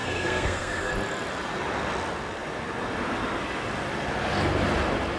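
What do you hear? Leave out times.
Steady road noise from traffic on a highway.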